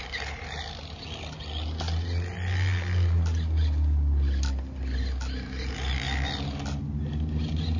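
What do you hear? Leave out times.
Traxxas LaTrax Rally 1/18-scale RC car's brushed electric motor and drivetrain whining as it drives laps on asphalt, swelling and fading as it passes. It carries an odd drivetrain noise that the driver suspects comes from a rock having damaged the rear axle.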